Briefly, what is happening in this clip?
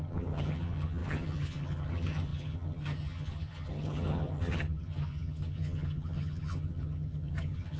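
Wind rumbling on the microphone, with waves slapping against the hull of a small outrigger fishing boat and scattered small knocks and splashes.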